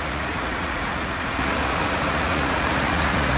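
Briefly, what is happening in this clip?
Steady outdoor background noise with a low rumble, the ambience of a riverside town.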